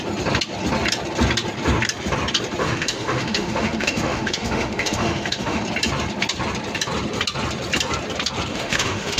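A large 26 hp stationary diesel engine running steadily, driving belts and pulleys on a line shaft. A dense, irregular clatter of clicks sits over a continuous rumble.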